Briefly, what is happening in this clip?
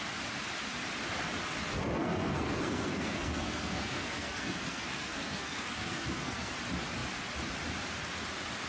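Steady rain falling on trees and a flagstone patio.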